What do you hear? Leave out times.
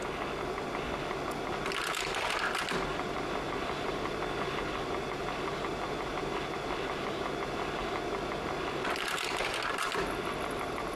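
Slide projector's cooling fan running steadily.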